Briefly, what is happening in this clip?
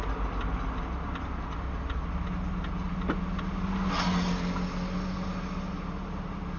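Mazda MX-5's four-cylinder engine running under way, heard from on board with steady road noise, its note rising and falling with the revs.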